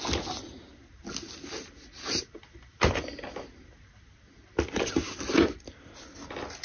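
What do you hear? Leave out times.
Rummaging in an open padded gear backpack: irregular rustling and scraping of equipment being handled.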